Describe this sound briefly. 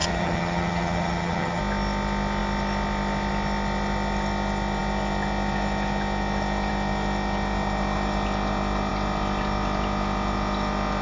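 Aquarium pump or filter humming steadily, with water running into the tank.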